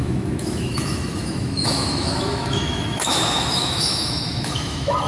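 Badminton doubles rally: rackets hitting the shuttlecock every second or so, with players' footwork on the court, in an echoing hall over a steady low rumble.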